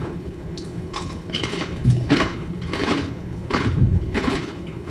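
A crisp being crunched and chewed with the mouth: a string of irregular crackly crunches.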